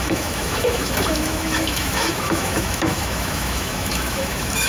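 Live squid being cleaned by hand: water trickling, with scattered wet clicks and knocks and one sharper knock about two and a half seconds in.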